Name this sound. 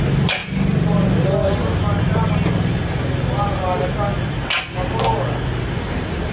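street traffic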